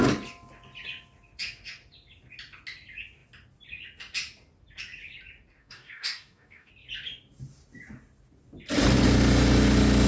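Jack industrial sewing machine stitching at a steady speed: a run that stops with a sharp click just after the start, then several seconds of quiet fabric rustling and handling, then a second run of about a second and a half that also ends in a sharp click.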